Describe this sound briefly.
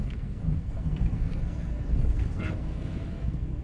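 Engine and road rumble of a moving road vehicle heard from inside at an open window, with wind on the microphone.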